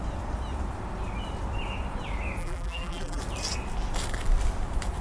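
A few small birds chirping over a low outdoor rumble, then footsteps crunching over hail-strewn ground from about three seconds in.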